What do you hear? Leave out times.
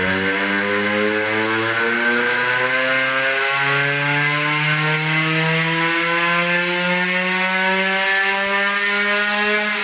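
Tuned Suzuki DS80 two-stroke single-cylinder engine on a dynamometer, under load with a new exhaust pipe.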